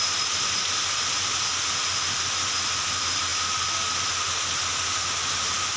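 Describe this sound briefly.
Indian Railways passenger coaches rolling past on the rails as the train departs the station: a loud, steady rumble and hiss of wheels on track, with a thin steady whine over it.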